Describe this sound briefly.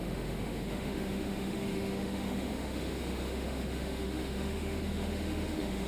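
Race car engine running hard at racing speed, heard from an onboard camera in an open cockpit, with heavy wind roar over the microphone.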